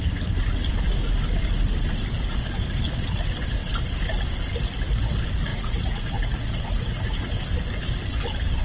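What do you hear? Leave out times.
Water trickling steadily in a garden pond.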